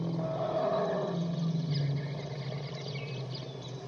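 Wild Asian elephant calling: a low, steady rumbling roar that grows fainter after about two seconds.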